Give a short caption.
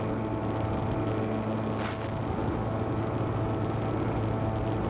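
Electric motor and propeller of a radio-controlled model plane running at a steady cruise throttle: an even hum over a hiss of noise.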